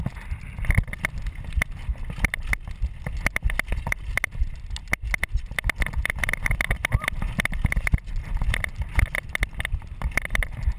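Downhill mountain bike rattling over a rocky dirt trail, heard from a camera on the rider's chest: a constant dense clatter of rapid knocks and clicks from the bike and its tyres hitting rocks and roots.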